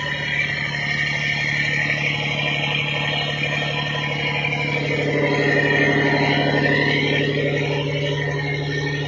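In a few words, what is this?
boat engine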